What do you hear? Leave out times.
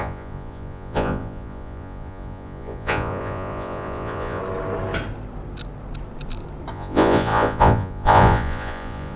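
Nuova Simonelli Appia Life espresso machine's pump humming steadily while a shot runs through the group head to rinse out cleaning detergent.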